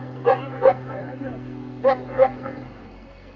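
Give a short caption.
A dog barking in several runs of quick, sharp barks.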